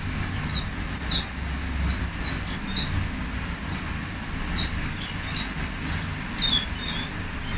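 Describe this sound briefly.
Caged white-eye (mata putih) singing.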